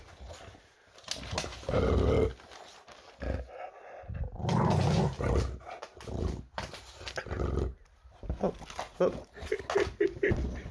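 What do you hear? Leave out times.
Bulldog barking and growling in several short bouts, afraid of a curled strip of wrapping paper.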